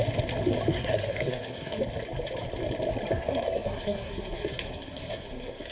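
Underwater bubbling and gurgling from scuba divers' exhaled air bubbles, heard underwater and irregular throughout.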